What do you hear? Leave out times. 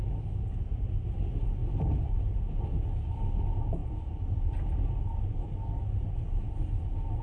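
Steady low rumble of a passenger train running along the track, heard from inside the carriage.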